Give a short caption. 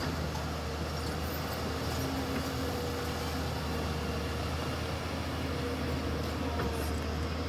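JCB tracked excavator's diesel engine running under working load as the machine moves its boom and bucket: a steady low drone with a steady whine above it.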